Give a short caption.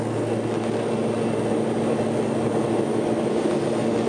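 Turboprop engine and propeller heard from inside the passenger cabin in flight: a loud, steady drone of several steady tones over a rush of air.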